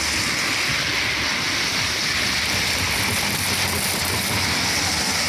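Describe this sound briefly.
Steady hiss of falling rain.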